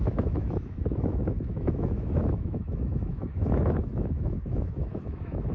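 Wind buffeting the microphone: a loud, irregular low rumble, swelling in a stronger gust about four seconds in.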